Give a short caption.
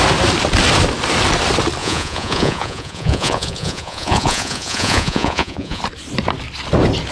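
Belongings being rummaged through and moved about by hand: irregular knocks, thuds and clatter of objects being picked up and set down.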